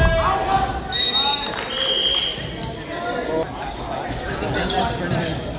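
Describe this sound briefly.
Indoor volleyball being played in a large, echoing sports hall: players shouting short calls, the ball being struck and thudding, and short high squeaks, typical of shoes on the court floor, scattered throughout.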